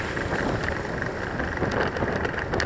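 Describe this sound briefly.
Wind buffeting the microphone of a camera on a moving bicycle, mixed with the bicycle's rolling noise and frequent small knocks.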